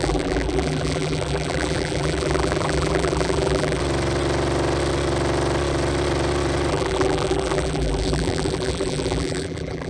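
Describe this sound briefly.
DLE 30 single-cylinder two-stroke model-aircraft gas engine being hand-started by flipping the propeller with the choke off. A few sharp flip strokes come first.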